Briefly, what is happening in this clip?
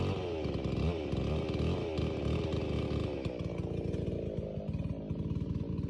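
Stihl 066 chainsaw, port-matched with opened-up piston windows, running at high revs while cutting a big log.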